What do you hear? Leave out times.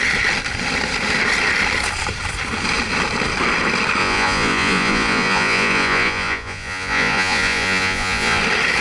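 Wind rushing over the microphone of a moving action camera, mixed with the hiss of edges sliding over packed snow during a downhill run.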